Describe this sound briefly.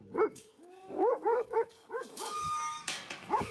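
Several shelter dogs barking and yipping excitedly in quick overlapping calls.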